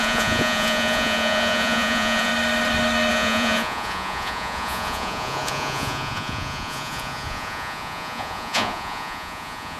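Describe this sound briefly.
Flatbed tow truck's winch running with a steady whine as it pulls a wrecked car up the tilted bed.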